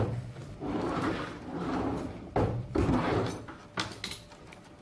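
Plastic-coated picture wire being pulled off its spool and drawn along a wooden folding rule on a wooden table: a drawn-out sliding rasp in the first half, then several sharp clicks and knocks as it is handled.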